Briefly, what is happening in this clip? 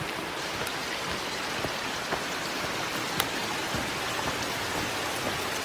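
Steady, faint rushing of flowing creek water, with scattered light ticks of footsteps on the trail and footbridge.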